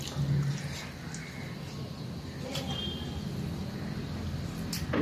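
Eating sounds: fingers mixing rice on ceramic plates and chewing, with a few small clicks, over a steady low background rumble.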